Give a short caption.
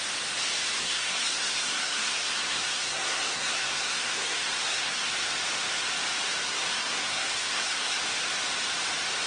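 Jet engine running at steady power, its exhaust blast making a loud, even rushing noise.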